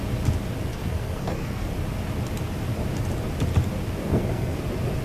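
A few scattered keystrokes on a computer keyboard, over a steady low hum of room noise.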